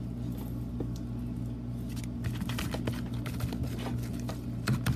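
Slime being squeezed and kneaded roughly by hand, making many small sticky clicks and pops, then two loud sharp smacks close together near the end.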